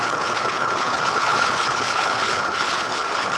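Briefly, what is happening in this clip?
Steady wind rush on a motorcycle-mounted camera microphone at road speed, with the Honda VFR800 VTEC's V4 engine running faintly underneath.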